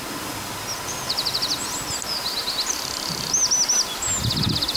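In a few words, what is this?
songbird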